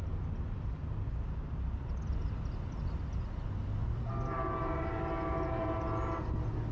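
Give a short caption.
Distant multi-chime air horn of an approaching Amtrak ALC-42 Charger locomotive, sounding two long blasts.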